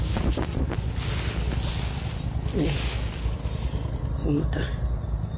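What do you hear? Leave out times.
Steady high-pitched insect drone in the orchard.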